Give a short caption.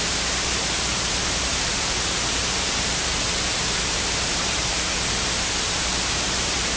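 Steady static hiss with a low electrical hum beneath it and no voice: the sound from the pulpit has dropped out of the recording, leaving only the audio line's noise.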